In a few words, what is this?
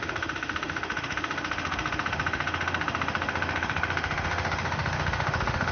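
tractor engine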